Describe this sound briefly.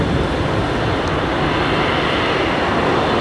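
Airbus A321-211's CFM56 jet engines running at taxi power, a steady rumbling hiss with a faint whine, as the airliner taxis along the runway.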